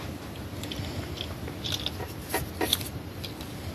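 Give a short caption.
Steady low room noise with a few small, sharp clicks and taps.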